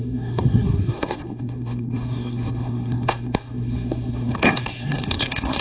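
Plastic shrink wrap on a small cardboard trading-card box being cut and picked open, with scraping and a few sharp clicks, then crinkling and tearing from about four and a half seconds in as the wrap is peeled off. A steady low hum runs underneath.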